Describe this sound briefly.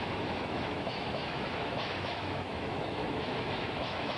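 Container freight wagons, Koki 50000 and Koki 104 flat cars, rolling past in a steady rumble.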